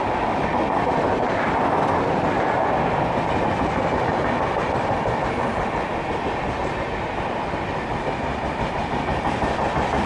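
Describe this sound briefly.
An express train passing close by, its wheels clattering over the rail joints.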